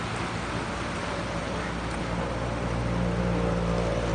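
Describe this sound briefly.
Sea surf washing over shoreline rocks.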